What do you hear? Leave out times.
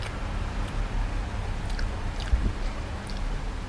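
Close-up chewing of soft Spam luncheon meat.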